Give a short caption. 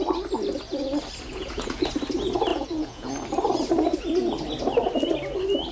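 Small songbirds chirping and twittering in high, quick calls.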